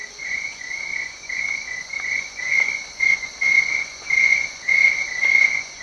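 Crickets chirping as a night ambience, a rhythmic chirp about twice a second over a steady high-pitched insect trill, fading near the end.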